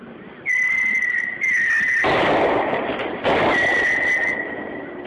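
Whistling fireworks going off: a loud, steady shrill whistle starts suddenly about a second in and comes back twice more, with bursts of hissing noise between and a last burst near the end.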